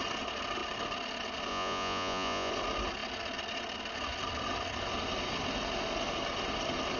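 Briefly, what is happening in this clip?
Metal lathe running, turning a steel ring blank on an arbor against the cutting tool: a steady machine whine over a noisy hiss.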